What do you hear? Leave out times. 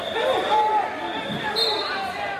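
Spectators' voices calling out and talking in an echoing gymnasium during a wrestling bout.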